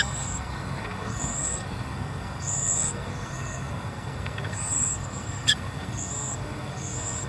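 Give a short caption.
Small songbird calls.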